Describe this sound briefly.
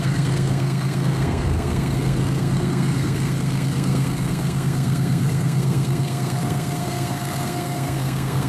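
GE diesel-electric freight locomotive's engine running steadily at idle: a loud, even, deep drone.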